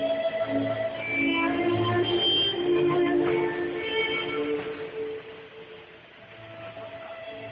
Amsterdam - to no one
govorit golos odnovo tsjeloveka
Amsterdam Zuidoost, The Netherlands, 12 December 2010, 16:37